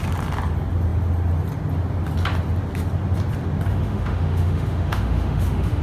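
Loose potting soil pouring and rattling into a plastic pot, then a bamboo stick poking and tapping the soil in around the root ball: scattered soft ticks and clicks. A steady low hum runs underneath.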